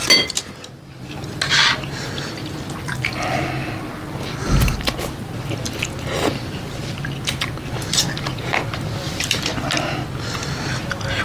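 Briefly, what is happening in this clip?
Eating sounds from a bowl of soupy curry noodles: chopsticks and a spoon clinking against clear plastic bowls and a large metal wok in many short, sharp clicks, with noodles being slurped between them.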